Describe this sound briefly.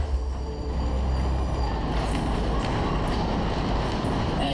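Cars of a Kalbfleisch Berg-und-Talbahn (Musik-Express-type ride) running at speed round the hilly circular track.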